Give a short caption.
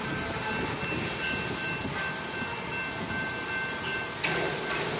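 Loaded rail train of flatcars carrying long welded rail rolling slowly past.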